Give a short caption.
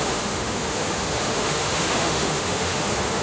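Heavy floodwater rushing out through a reservoir's fully opened sluice gates, a steady dense churning of turbulent water that swells louder a few times. The current is very strong.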